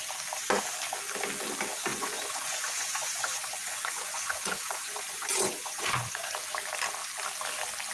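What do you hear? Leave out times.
Ragi-battered banana fritters deep-frying in hot oil with a steady sizzle. A few sharp knocks of a metal slotted spatula against the pan.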